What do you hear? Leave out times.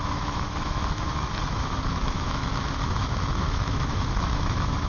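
Formula BMW single-seater race car at speed, recorded onboard.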